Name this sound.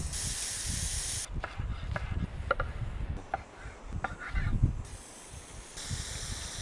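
knife chopping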